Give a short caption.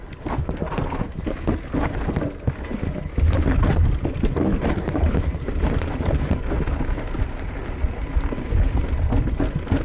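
Electric mountain bike riding over rough, rocky singletrack: a steady rumble of tyres on dirt and rock with frequent irregular clatters and knocks from the bike.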